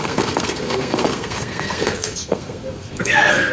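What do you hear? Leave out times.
Paper microwave-popcorn bag rustling and crinkling faintly as a hand rummages inside it for popped kernels, with a few small clicks scattered through.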